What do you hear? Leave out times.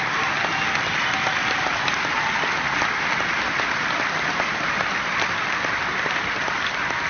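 Large arena crowd applauding steadily and without a break.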